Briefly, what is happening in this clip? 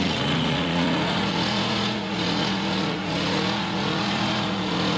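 Ford short-bed pickup's six-cylinder engine revving under load as the truck churns slowly through deep mud.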